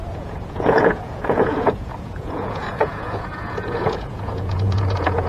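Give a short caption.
Axial SCX10.2 1969 Blazer RC rock crawler climbing a rock ledge.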